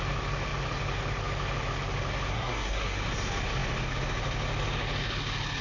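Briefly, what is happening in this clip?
Antique fire truck engine running steadily at low speed, with a low, even rumble as the truck creeps forward.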